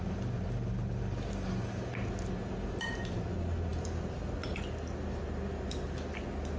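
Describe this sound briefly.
Plastic tongs and spoons knocking and clicking against a glass mixing bowl, with wet squishing as raw chicken pieces are dropped into and turned through a thick spice paste. The clicks come irregularly, over a steady low hum.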